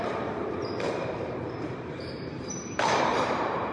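Paddleball rally: a hard rubber ball smacked by a wooden paddle and off the wall, one sharp loud hit about three seconds in and another at the end, echoing in the large hall. Short high squeaks from sneakers on the court come between the hits.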